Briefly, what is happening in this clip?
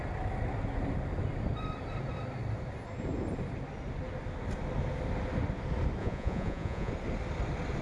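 City street traffic, bus and car engines close by, heard through steady wind rumble on a bicycle-mounted action camera's microphone while riding.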